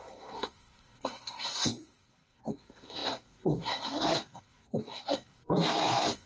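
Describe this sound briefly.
A small metal filling knife scraping over a patch of filler on a wall.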